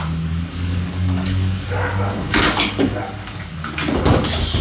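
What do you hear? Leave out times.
Scattered knocks and clanks of hand tools and metal parts as an ATV engine is worked loose in its frame.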